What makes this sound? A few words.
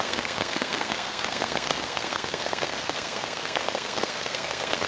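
rain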